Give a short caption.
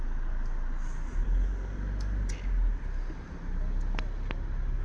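Steady road traffic noise from passing cars.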